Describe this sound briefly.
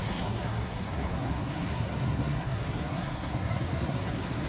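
A heavy vehicle's engine running steadily amid road traffic, with a few vehicles passing.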